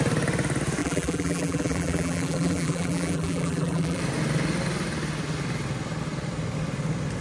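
Quarter midget race cars' small single-cylinder Briggs & Stratton Animal engines running around the oval in a steady drone, loudest as two cars pass close at the start, then easing a little as they move away.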